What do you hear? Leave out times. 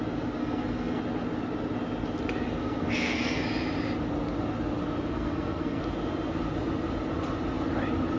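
Steady low mechanical hum.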